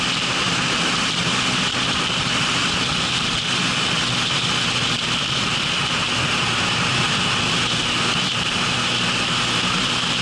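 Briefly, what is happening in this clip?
Motorcycle engine running at a steady cruising speed, mixed with wind and road noise rushing over the microphone.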